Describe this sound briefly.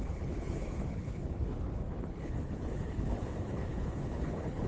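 Motorcycle riding along a road: its engine runs steadily under heavy wind noise on the microphone.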